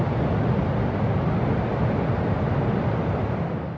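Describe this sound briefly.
Ocean surf breaking, a steady rush of waves and whitewater with wind buffeting the microphone.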